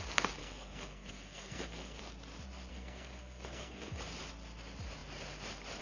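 Plastic wrapping rustling and crinkling in many small crackles as a cushion's bag is handled and opened, with one sharper click about half a second in.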